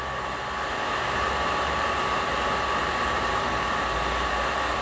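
Steady machine hum with an even hiss, growing slightly louder about a second in.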